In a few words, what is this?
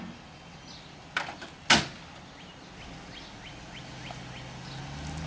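truck engine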